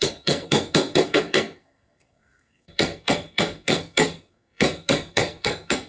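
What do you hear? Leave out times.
A mallet tapping the handle of a carving gouge, driving it into wood to cut a relief.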